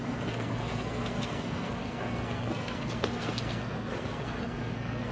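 Wind buffeting the microphone over water lapping at a small kayak, with a steady low hum and a few faint scattered ticks.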